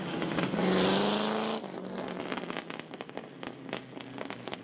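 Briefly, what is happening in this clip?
Rally car engines revving hard as cars go by one after another, the pitch climbing and dropping again and again through gear changes and lifts off the throttle.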